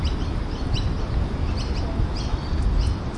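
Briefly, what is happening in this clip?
Small birds chirping in many short, high calls, over a steady low rumble.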